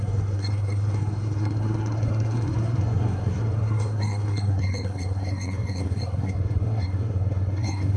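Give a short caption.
A vehicle running steadily, a constant low hum with road and running noise, and scattered light clicks or rattles.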